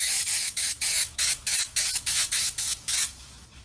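3M Super 77 aerosol spray adhesive being sprayed in a quick series of short hissing bursts, about three a second, onto a flat panel. A single sharp knock sounds just before the end.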